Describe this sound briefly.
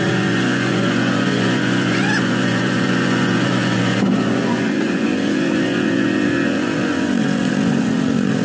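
Small petrol engine of a wooden longtail boat running under way.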